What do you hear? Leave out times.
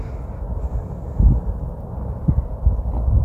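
Uneven low rumble of wind buffeting the microphone, with a few faint short animal calls at moments.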